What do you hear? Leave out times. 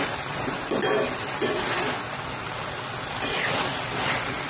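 Potato manchurian in sauce sizzling in a frying pan while it is stirred with a spatula, which scrapes and knocks against the pan at irregular moments.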